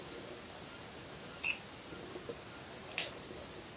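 A faint cricket chirping in a fast, even, high-pitched pulse, with two soft ticks in the middle.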